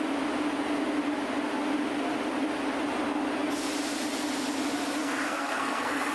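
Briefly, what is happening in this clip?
Boston MBTA Red Line subway train in an underground station, running with a steady electrical hum under rail noise.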